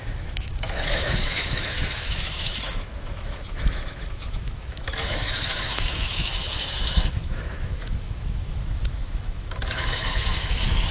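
Spinning reel whirring in three spurts of about two seconds each while a hooked carp is fought on a bent feeder rod.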